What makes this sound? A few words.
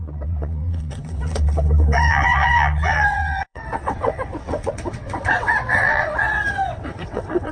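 rooster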